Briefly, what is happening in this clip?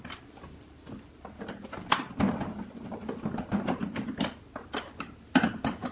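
Hard plastic fan housing and louvre panel being worked apart by hand with a screwdriver: scattered clicks and knocks of plastic parts.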